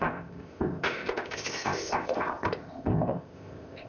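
Metal freeze-dryer trays clattering and clanking as they are slid into a Harvest Right home freeze dryer's chamber, a quick run of sharp knocks and scrapes.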